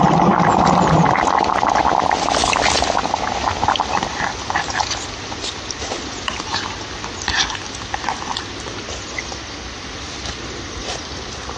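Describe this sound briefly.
Dry food poured into hot water in a lightweight camping pot.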